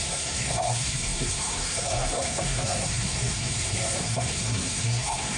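A steady hiss, with a few faint, scattered chicken clucks.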